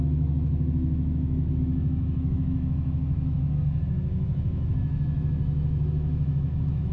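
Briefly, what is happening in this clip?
John Deere tractor engine running steadily under load, heard from inside its cab as it pushes corn silage on the pile with a front blade.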